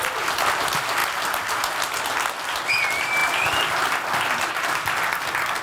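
Large audience applauding, a dense crowd of hands clapping at a steady level, with a brief thin rising tone about two and a half seconds in.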